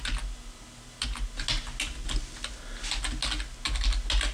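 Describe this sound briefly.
Typing on a computer keyboard: a run of irregular keystroke clicks.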